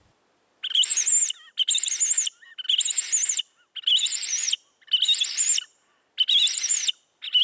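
Clausen Predatorcall 3, a mouth-blown bird distress call, blown in seven short, high-pitched, wavering squeals about a second apart, imitating a small bird in distress.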